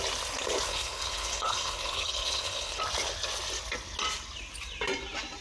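Wooden spoon stirring a thick tinda (round gourd) curry in an aluminium pot over a soft sizzle, with about five sharp knocks of the spoon against the pot. A lid is set on the pot near the end.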